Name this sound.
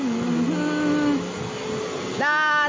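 vacuum cleaner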